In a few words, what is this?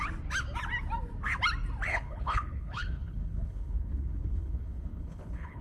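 dog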